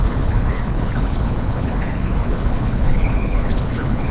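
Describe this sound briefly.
Wild birds calling outdoors.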